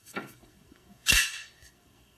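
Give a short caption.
Hard parts of a Tavor Podium bipod and its packaging being handled: a soft rustle.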